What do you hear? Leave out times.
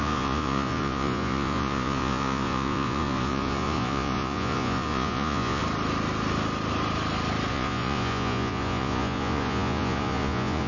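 Steady, loud engine drone from nearby machinery, unchanging in pitch and level.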